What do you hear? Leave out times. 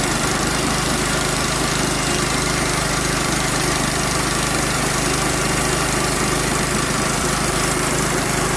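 Clarke model 50 portable bandsaw mill running steadily under load, its engine driving the band blade through a white pine log.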